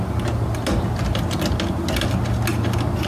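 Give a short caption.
Irregular light clicks and a few soft knocks as hands handle the Geonics EM-31 MK2's console and boom.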